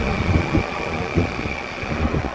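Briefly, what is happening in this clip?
Long Island Rail Road electric train pulling away from an underground platform into the tunnel: a steady rumble of wheels on rail with a high steady whine that fades in and out.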